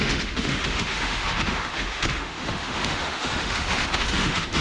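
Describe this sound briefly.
Mountain bike ridden fast down a snowy forest trail: a steady rush of wind buffeting the microphone, with tyre rumble and frequent knocks and rattles from the bike over bumps.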